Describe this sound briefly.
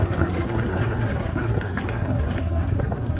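Thick mutton curry bubbling as it simmers in a pan, a dense crackle of popping bubbles.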